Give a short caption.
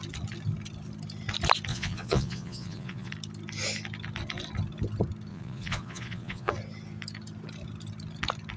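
Light metallic jingling and clicking from the dog's leash and collar hardware over a steady low hum.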